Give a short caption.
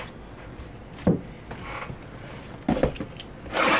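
Trading card pack wrapper crinkling and tearing open, with cards being handled: a single click.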